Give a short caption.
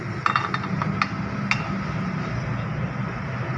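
Light metallic clinks and taps of aluminium plates and brackets being handled and set against an aluminium extrusion frame.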